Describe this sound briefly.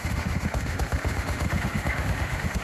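Small antique stationary gasoline engine running steadily, with a rapid, even exhaust beat.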